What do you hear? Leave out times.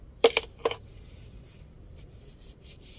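Rag rubbing and wiping a brake caliper by hand in a run of short scrubbing strokes. Two or three sharp knocks.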